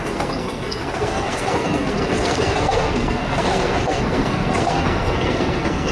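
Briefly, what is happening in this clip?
JR Keihin-Tohoku Line electric commuter train running past on the tracks.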